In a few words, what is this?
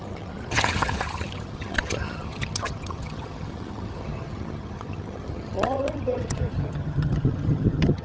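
fish splash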